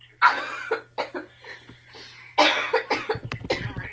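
A person coughing in several bursts: one about half a second in, a shorter one at about a second, and a longer run of coughs from near the end of the third second.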